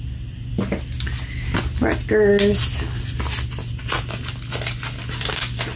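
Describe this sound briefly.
Paper seed packet crinkling and rustling as it is handled and opened and seeds are tipped out into a palm.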